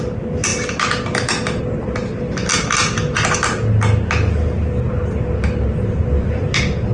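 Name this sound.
hardware handling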